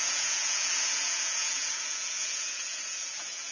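Hot water poured into a kadhai of ghee-roasted semolina and sugar, the hot pan hissing and sizzling steadily, easing off a little near the end.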